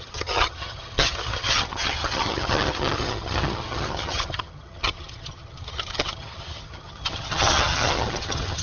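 A nylon backpack being rustled and packed by hand, with irregular clicks of metal climbing gear (cams and carabiners) being handled and pushed in. The rustling grows louder near the end.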